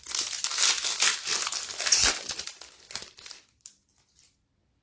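Plastic wrapper of a Topps Pro Debut trading-card pack being torn open and crinkled, loudest a little over two seconds in, stopping after about three and a half seconds.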